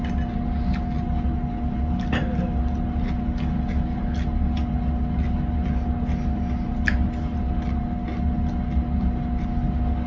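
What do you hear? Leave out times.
Eating at the table: small clicks of tableware and faint chewing over a steady electrical hum.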